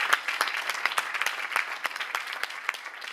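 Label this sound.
audience applause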